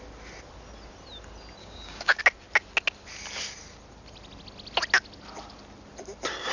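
A man gulping a drink in a few sharp swallows, followed by breathy exhales and snorts through the nose.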